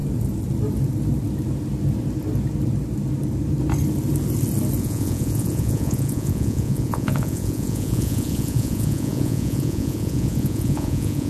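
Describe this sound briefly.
Breaded chicken drumsticks sizzling in hot oil in a frying pan, with a few sharp clicks as pieces are set in the pan.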